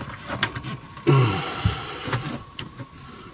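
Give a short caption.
A plastic dashboard trim panel being pushed and pressed into place by hand: a series of irregular plastic clicks, knocks and scrapes.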